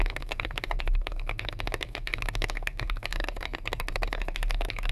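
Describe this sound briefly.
Fast typing on an Akko Mod007 mechanical keyboard with lubed KTT Kang White linear switches, an FR4 plate, plate and case foam, PE switch pads, a two-layer tape mod and EPBT keycaps: a dense stream of key clacks.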